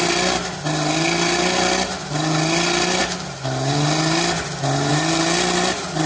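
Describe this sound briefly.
Big lifted truck's engine at high revs with its tires spinning in a smoky burnout.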